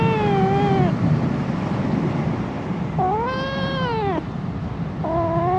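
A cat meowing: three long, drawn-out meows, each rising and then falling in pitch. The first is already under way at the start, and the last, lower one begins about four and a half seconds in.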